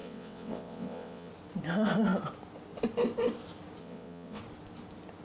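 Mostly quiet room, with a short hummed "mm" from a taster about one and a half seconds in, a couple of smaller murmurs just after, and a few faint clicks.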